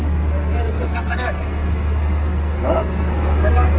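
City street ambience: a steady low hum throughout, with faint distant voices about a second in and again near the end.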